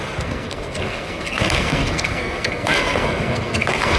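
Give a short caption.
Badminton rackets striking a shuttlecock in a rally.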